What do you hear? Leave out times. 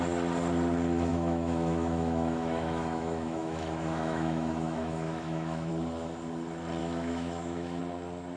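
Piston-engined propeller aircraft running with a steady engine note.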